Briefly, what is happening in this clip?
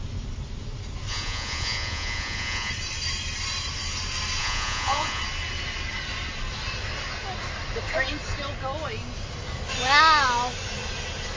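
Train wheels squealing on the rails.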